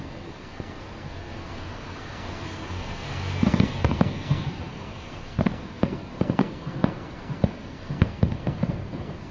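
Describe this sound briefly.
Fireworks display.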